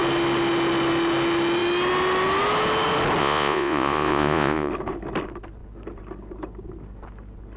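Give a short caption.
Model helicopter's motor and rotor whining steadily, rising in pitch briefly.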